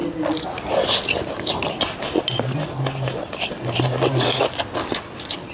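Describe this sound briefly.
Close-miked chewing of crisp stir-fried velvet antler mushrooms, with small crunchy clicks at irregular intervals.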